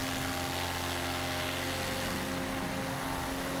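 Paramotor engine and propeller running at a steady throttle in flight, a constant drone with an even hiss over it.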